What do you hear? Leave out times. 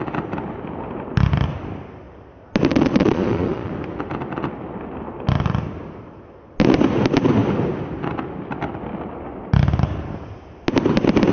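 Primed Pyrotechnics Flashy 80-shot compound barrage firing.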